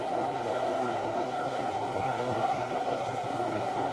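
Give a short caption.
Steady roar of the burner heating a pot of molten zinc as it is brought up to pouring temperature for a spelter socket.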